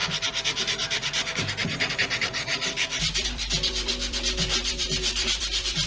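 Rapid back-and-forth hand strokes smoothing a carved white oak door pull, a rasping rub repeated about six times a second.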